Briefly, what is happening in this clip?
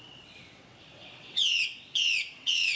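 Female Chinese hwamei calling in a cage.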